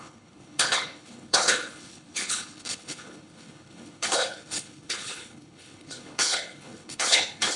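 A cooking utensil stirring onions and garlic in a steel wok, scraping and knocking against the pan in about ten sharp, irregularly spaced strokes.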